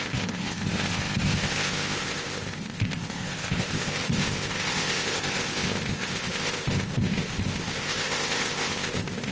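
Fireworks display: shells and comets launching in a continuous hissing crackle, punctuated by sharp bangs at irregular intervals, about one or two a second.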